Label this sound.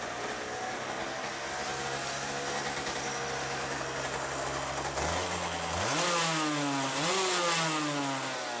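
kart engine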